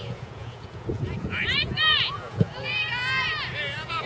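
High-pitched shouts of young girls playing soccer, coming in two bursts around two and three seconds in, with a couple of dull thumps.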